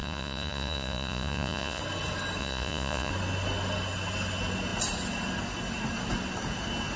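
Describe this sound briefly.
Slow-moving train led by a diesel shunting locomotive: a steady low engine drone over rumbling wheel and rail noise.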